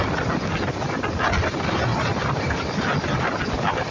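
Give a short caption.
Indian Railways express passenger coach running at speed, heard from its open window: a steady rush of wheels on rail with irregular clatter and wind on the microphone.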